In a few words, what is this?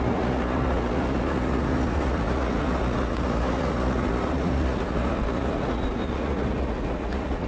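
motorcycle engine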